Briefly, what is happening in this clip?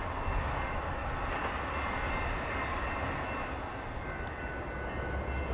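Amtrak P42DC diesel locomotive leading an approaching passenger train, its engine rumble growing steadily louder.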